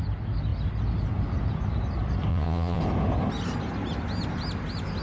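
Small birds chirping, ending in a quick run of about five repeated high notes. About two and a half seconds in, a brief rushing noise swells and cuts off suddenly, the loudest sound here, over a steady low outdoor rumble.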